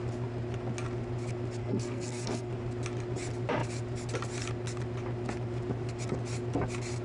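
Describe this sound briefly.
Aerosol spray-paint can hissing in short bursts while small steel kart parts clink and knock as they are moved about on a workbench, over a steady low hum.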